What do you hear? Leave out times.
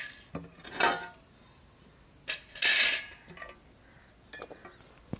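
Thin metal burner caps and rings from a gas stove clanking as they are lifted off the hob and stacked on the ground.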